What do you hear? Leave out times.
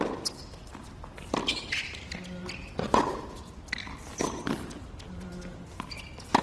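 Tennis rally on a hard court.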